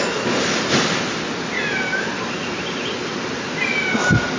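Domestic cat giving two faint, short meows, one about two seconds in and one near the end. A brief soft thump comes just before the end.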